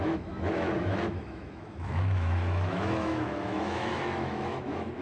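El Toro Loco monster truck's supercharged V8 engine revving: two short blips, then a long hard rev from about one and a half seconds in as the truck spins on the dirt, easing off near the end.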